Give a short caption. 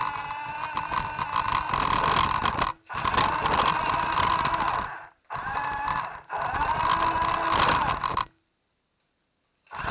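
RC truck's electric motor and gearbox whining under throttle in bursts.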